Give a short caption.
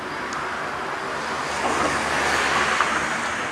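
Road traffic on a wide city street: vehicles drive past one after another, each swelling and fading.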